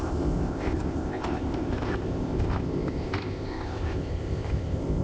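Footsteps crunching on gravel at a walking pace, roughly two a second, over a steady low rumble and hum from the vehicles and open air, with faint voices in the background.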